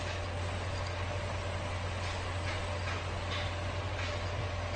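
Steady low hum under an even hiss, with a thin constant higher tone and a few faint soft clicks.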